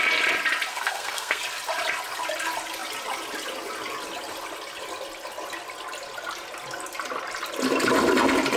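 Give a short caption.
A 30-year-old 3.5-gallon toilet flushing with its water supply shut off, the handle held so the whole tank drains into the bowl.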